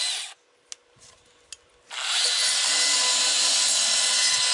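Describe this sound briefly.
Chainsaw cutting into a wooden sign board, carving away the background wood so the letters stand raised.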